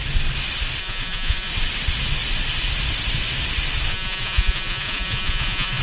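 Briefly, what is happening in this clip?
Steady rushing of a waterfall and its rocky stream, with wind buffeting the microphone in a fluttering low rumble.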